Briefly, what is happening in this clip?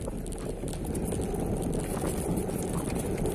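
Mountain bike descending a dirt trail: steady rushing noise of tyres on the ground and wind past the rider, with the bike clattering over bumps in short clicks.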